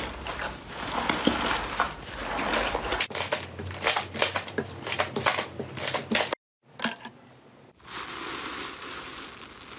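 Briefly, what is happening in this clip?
Hands squeezing and pressing slime: a run of crackling and squishing, with many sharp popping clicks in the later part.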